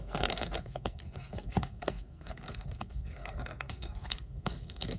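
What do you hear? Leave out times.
Packaging handled by hand.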